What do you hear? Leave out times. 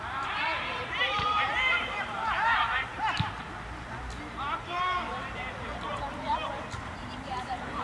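Indistinct voices of footballers and spectators calling out across the pitch in short shouts, over a background of crowd chatter.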